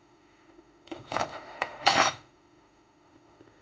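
Plastic measuring spoons clicking and clattering against a metal sieve as salt is tipped in: a few light clicks, then a louder clatter about two seconds in.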